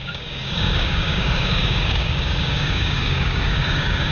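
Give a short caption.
Small jump plane heard from inside the cabin: a steady engine and propeller drone.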